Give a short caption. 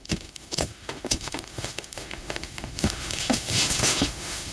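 Rustling and sharp plastic clicks from handling wiring harness connectors and dash plastics under the dashboard.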